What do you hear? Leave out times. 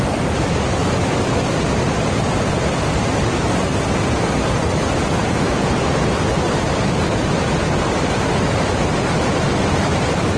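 Class 6 whitewater rapids of the Niagara River rushing close by: a steady, unbroken rush of churning water.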